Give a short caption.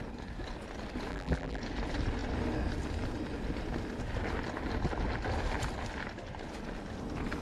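Mountain bike descending a rough dirt trail: tyres rumbling over dirt and rocks.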